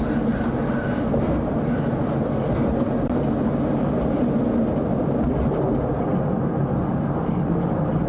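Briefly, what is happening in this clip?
Tram running on its rails, heard from inside the driver's cab.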